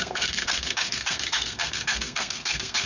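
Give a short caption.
Steel razor blades in a multi-blade holder scraping rapidly back and forth across a granite slab, shaving cured UV-curing repair adhesive down level with the stone.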